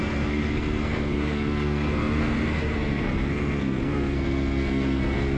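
Kawasaki KX250F's single-cylinder four-stroke engine running at steady riding revs, dipping briefly near the end before picking up again.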